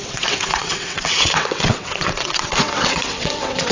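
A cardboard box being opened by hand: flaps and packaging crinkling and rustling, with scattered sharp crackles and taps.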